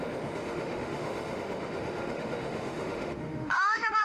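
Multi-head computerized embroidery machines running, their needles stitching with a fast, steady clatter that stops just before the end.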